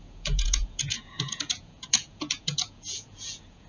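Irregular run of light clicks and taps, like typing on a computer keyboard, with a soft thump about half a second in.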